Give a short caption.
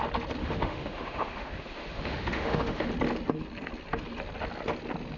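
Mountain bike descending a rough trail of loose gravel and leaves: tyres on loose stones and a constant clatter of chain, frame and suspension over the bumps.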